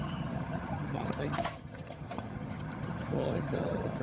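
Sparring blows from SCA rattan swords landing on shields and armour: a short ringing ping at the very start, then a quick cluster of sharp cracks about one and a half seconds in and a single knock shortly after, with voices talking near the end.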